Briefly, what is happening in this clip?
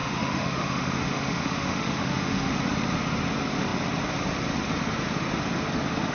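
Ridable scale-model train running, a steady engine-like hum under a broad rumble.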